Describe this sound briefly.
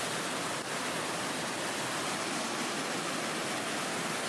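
Steady rushing of a waterfall and whitewater pouring down granite slabs.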